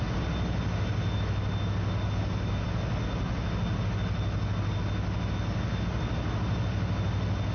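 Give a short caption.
Car ferry's engines droning steadily under way, with wind and water noise over the deck.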